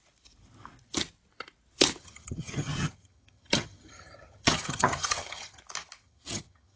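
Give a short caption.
A big batch of thick green slime being pressed, stretched and folded by hand, giving sharp pops and crackles at irregular intervals as trapped air bursts, with a few longer tearing, squishing stretches.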